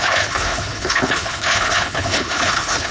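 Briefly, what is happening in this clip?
Roasted peanuts being rubbed between the hands on a foil-lined pan and in a metal colander to loosen their skins: a steady rattling and crinkling of nuts against foil and metal.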